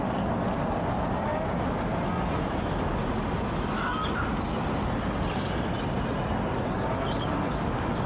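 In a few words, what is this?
bird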